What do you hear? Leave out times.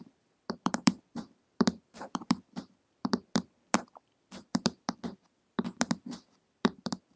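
Long fingernails scratching and tapping on a glossy printed cover close to the microphones.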